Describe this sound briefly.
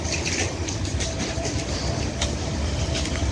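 Police car engine idling with a steady low hum, with a few light clicks and handling noise over it.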